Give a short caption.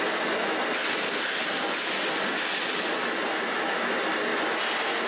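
Handkerchief tissue paper converting machine running at production speed: a loud, steady mechanical clatter with a fast, continuous rattle of ticks and a faint high whine.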